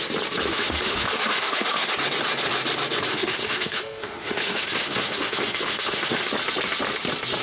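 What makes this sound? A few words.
sanding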